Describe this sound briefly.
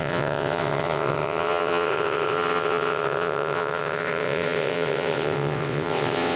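Porsche 996 GT3 race cars' 3.6-litre flat-six engines at high revs as several cars come by one after another.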